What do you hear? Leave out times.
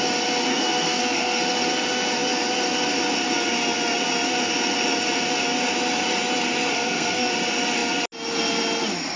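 Indian mixer grinder (mixie) running, grinding a wet coconut-onion-spice masala to a paste.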